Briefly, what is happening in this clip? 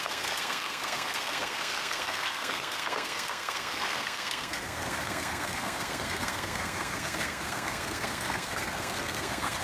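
Hail storm: hailstones and heavy rain pelting down in a steady dense hiss, with scattered sharp ticks of hail striking.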